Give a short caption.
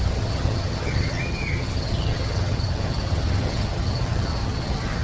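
Garden ambience.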